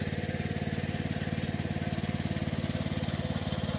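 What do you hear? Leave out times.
Homemade portable log bandsaw mill running steadily with a constant low engine note; its tone shifts slightly a few times.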